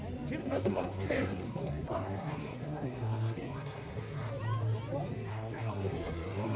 berlin wall of sound - lohmuhle sommerfest 2. f.bogdanowitz 29/08/09
Berlin, Germany